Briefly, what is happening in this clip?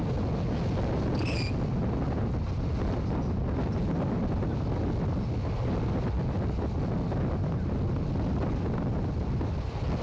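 Wind buffeting a microphone held out of a moving passenger train, over the steady running noise of the coaches on the track.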